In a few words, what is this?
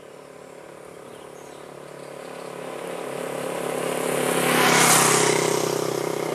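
vehicle engine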